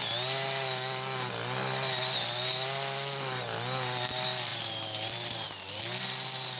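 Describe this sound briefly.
Petrol brush cutter engine running while it cuts grass, its pitch rising and falling as the cutting head bites into the stems.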